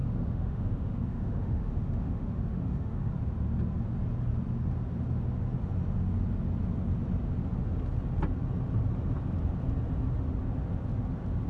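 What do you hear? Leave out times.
Truck engine and tyre noise heard from inside the cab while driving at steady speed.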